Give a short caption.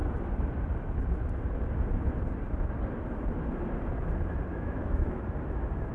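Jet engines of a narrow-body twinjet airliner at takeoff thrust, heard from a distance as a steady low rumble.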